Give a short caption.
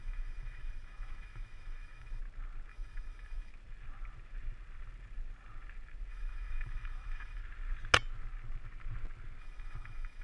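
Mountain bike ridden along a rocky dirt single track, heard from the rider's own bike: a steady low rumble of tyres and frame over the trail.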